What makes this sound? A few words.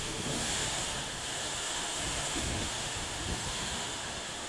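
wind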